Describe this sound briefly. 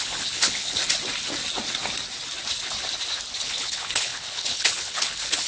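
Egg frying in hot oil in a wok.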